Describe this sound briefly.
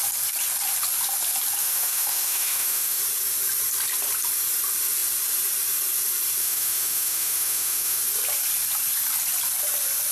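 Bathroom sink tap running steadily while a face is washed under it, with faint splashes now and then.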